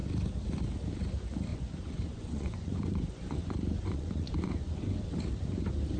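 Domestic ginger tabby cat purring softly, a low pulsing rumble, as it is scratched under the chin: a contented purr.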